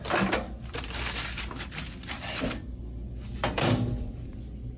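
Microwave oven being loaded and started: a run of clicks and knocks from its door and keypad, with one loud click about three and a half seconds in. After it, the oven runs with a low steady hum.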